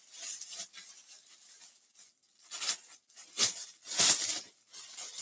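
Rustling and crinkling as a parcel's wrapping and the garment inside it are handled and pulled out, in several short bursts that get louder from about two and a half seconds in.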